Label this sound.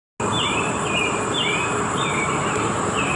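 traffic and bird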